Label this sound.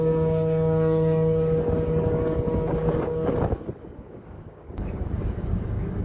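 ship's horn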